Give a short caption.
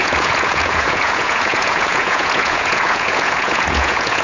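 Large crowd applauding: a dense, steady clatter of many hands clapping.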